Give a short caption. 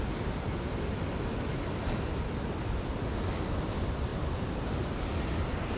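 Heavy surf from a large swell, breaking on rocks as a steady rushing noise, mixed with wind buffeting the microphone.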